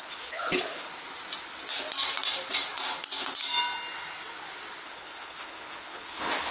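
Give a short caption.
Oil sizzling in an aluminium kadai with a tempering of mustard seeds, urad dal and dried red chillies, while a perforated steel ladle stirs and scrapes, clinking and knocking against the pan.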